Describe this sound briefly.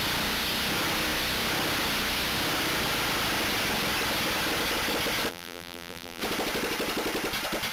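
Honda GV400 single-cylinder vertical-shaft petrol engine running on a test bench, very loud, with the exhaust valve freshly lapped and the engine running well.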